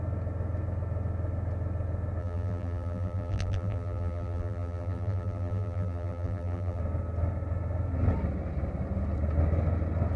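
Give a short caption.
Tank engine running hard.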